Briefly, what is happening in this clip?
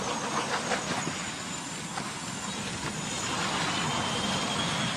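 Military transport helicopter running low overhead.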